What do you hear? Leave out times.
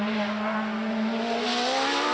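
Sports-prototype race car engines at high revs, accelerating hard through the gears.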